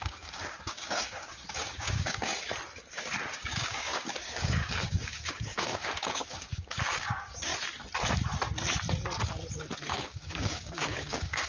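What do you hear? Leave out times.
Footsteps of several people walking through dry fallen leaves, an irregular run of crunches and rustles, with faint indistinct voices.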